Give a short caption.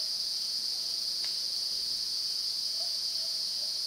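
A steady, high-pitched chorus of insects trilling without a break in late-summer woodland. A faint low hum runs underneath.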